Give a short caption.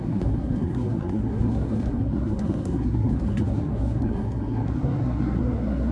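Boeing 737 MAX cabin noise in cruise: the steady low rumble of the engines and rushing airflow, with an even hiss above it, unchanging throughout.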